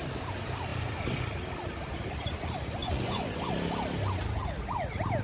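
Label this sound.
siren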